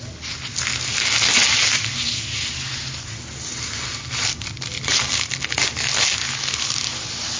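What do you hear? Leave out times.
Close-miked crinkling and crumpling of a crinkly material, coming in irregular bursts.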